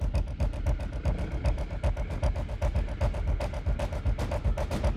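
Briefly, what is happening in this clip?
Motorcycle engine running on the move.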